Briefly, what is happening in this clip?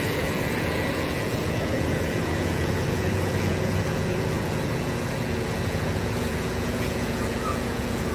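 Heavy-haul truck's diesel engine running steadily with a low, even drone.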